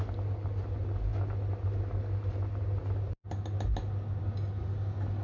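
Chicken pieces boiling in a pot of water: a fine, even bubbling crackle over a steady low hum. After a cut about three and a half seconds in, a few light clicks and taps as olives are picked out of a glass jar.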